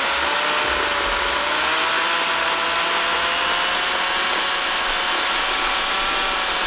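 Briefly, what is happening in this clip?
MEEC Tools electric chainsaw's universal series-wound motor, rated 230 V, running overvolted as its supply is raised from about 90 V to over 440 V. Its whine climbs steadily in pitch and grows a little louder as the motor speeds up.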